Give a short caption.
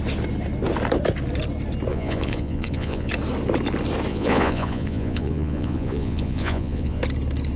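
Scattered clicks, knocks and light metallic rattles of fishing tackle being handled, including metal pliers picked up off a tackle bag, over a steady low rumble.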